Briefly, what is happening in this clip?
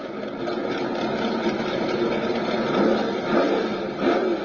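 Drag race cars' engines at the starting line, running at a rough idle with short revs that rise and fall several times.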